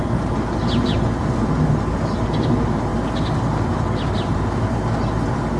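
Small birds chirping: short, high, downward-sliding notes, often in quick pairs, every second or so, over a steady background hiss.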